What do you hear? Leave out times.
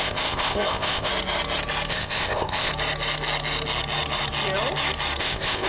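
Handheld radio-sweep "spirit box" scanning through the radio band.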